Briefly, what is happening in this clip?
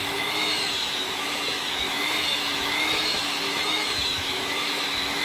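Electric paddle mixer churning thick wall putty in a plastic bucket, its motor whining steadily with the pitch wavering under the load.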